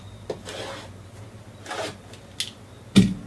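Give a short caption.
A blade slitting and hands rubbing over the plastic shrink wrap on sealed cardboard card boxes.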